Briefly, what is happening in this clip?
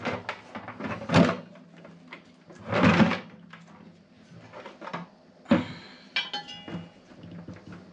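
Irregular metallic clanks, knocks and scrapes as cast-iron pump motor parts and a bracket are handled, turned and set down.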